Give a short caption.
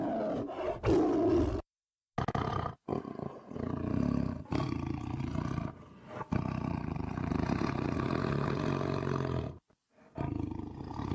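Tiger roaring over and over: short low calls in quick succession, broken by a few brief silences.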